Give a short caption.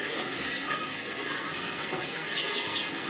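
Steady rush of running water.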